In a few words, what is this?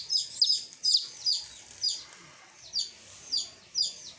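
bird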